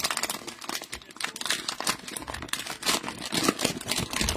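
Cellophane wrapper of a trading-card cello pack being torn open and crinkled by hand, with a dense, continuous crackle.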